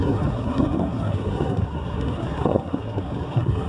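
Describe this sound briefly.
A slow-moving road vehicle running along asphalt, with wind buffeting the microphone.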